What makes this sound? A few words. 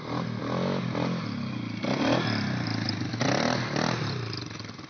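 ATV engine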